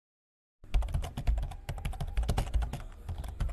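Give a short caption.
A single click.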